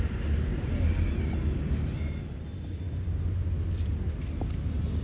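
Steady low rumble of road traffic.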